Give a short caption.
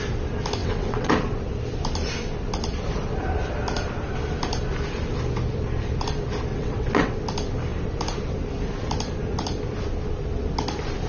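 Computer mouse buttons clicking at an irregular pace, about twenty clicks with two louder ones, over a faint steady hum.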